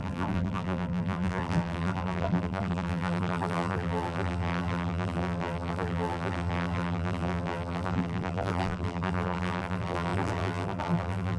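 Rain pattering on a truck's body and windshield, a dense spatter of small ticks, over the truck's engine running steadily underneath.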